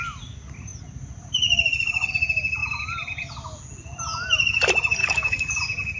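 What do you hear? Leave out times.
Birds calling steadily.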